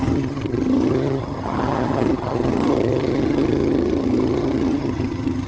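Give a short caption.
Single-cylinder four-stroke dual-sport motorcycle engine riding a dirt trail, held at steady throttle with brief easings off and pick-ups several times.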